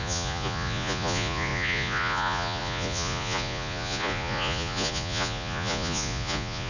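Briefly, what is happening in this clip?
Bamboo slats knocking and clacking against each other as they are handled and fitted into a bamboo slat wall panel.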